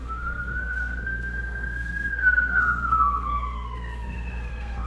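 An emergency vehicle's siren sounds a slow wail. The pitch climbs quickly, holds high for about two seconds, then sinks over the next three, and starts climbing again near the end.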